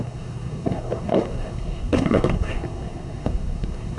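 Clear plastic tackle box and lures being handled: a few sharp plastic clicks and knocks, the loudest about one and a half seconds in and near the end, over a steady low hum.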